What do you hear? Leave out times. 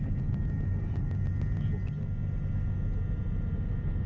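Cessna 340's twin turbocharged six-cylinder piston engines running at low taxi power, heard from inside the cockpit.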